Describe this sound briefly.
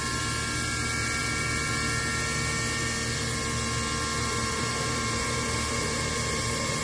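Hyundai Wia F400 CNC vertical machining center running a machining program: the spindle and drives give a steady whine of several tones over a hum.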